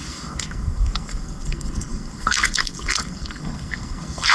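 Hands sloshing and splashing in shallow muddy rice-paddy water, groping through the mud for snails. A few short splashes, the biggest near the end.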